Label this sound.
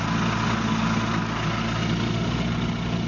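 engine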